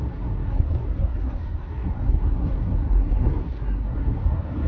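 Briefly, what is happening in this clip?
Steady low rumble of a car's engine and tyres heard from inside the cabin while driving along an open road.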